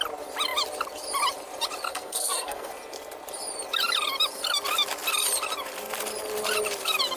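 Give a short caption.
Dry sticks and palm-frond stems crackling and snapping, with woven plastic sacks rustling, as the sticks are stuffed into the sacks; a busy, irregular run of clicks and crackles.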